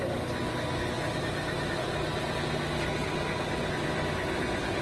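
Steady mechanical hum with a hiss behind it and a few faint steady tones, with no change in level.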